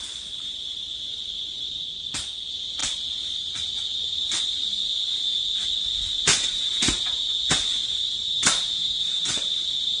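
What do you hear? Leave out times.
A steady, high insect drone. Sharp, irregular knocks sound over it.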